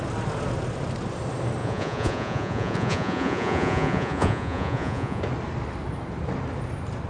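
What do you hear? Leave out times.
Road vehicle engines and traffic running, with the pitch rising and falling in places and a few sharp clicks.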